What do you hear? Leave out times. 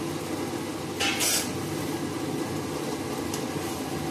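Chicken and masala frying in a pan with a steady sizzle.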